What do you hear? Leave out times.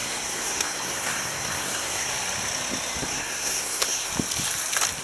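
Audi A6 Allroad's 3.0 TDI V6 diesel running at low revs as the car creeps through snow past the microphone.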